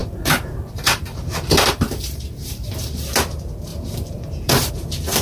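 Handling sounds while unboxing: about six short, sharp clicks and knocks at uneven intervals, the loudest a little under two seconds in.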